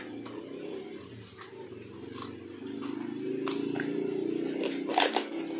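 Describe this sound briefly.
Small plastic salt container being handled.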